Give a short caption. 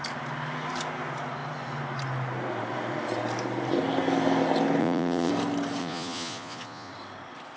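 Steady car-cabin noise with the crinkle and rustle of aluminium foil taco wrappers being handled, heard as scattered sharp clicks.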